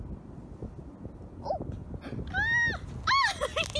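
Low wind rumble on the microphone, then from about two and a half seconds in, a few short, high-pitched wordless vocal cries that rise and fall in pitch, the loudest near the end.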